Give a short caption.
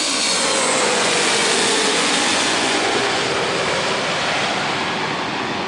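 Boeing 777-300ER's GE90 turbofan engines whining and rumbling on final approach, growing louder as the jet nears.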